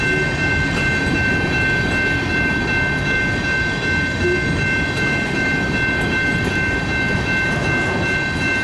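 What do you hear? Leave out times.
Freight cars of a ballast train rolling past close by: steady wheel-on-rail noise as covered hoppers, empty intermodal cars and ballast hoppers go by.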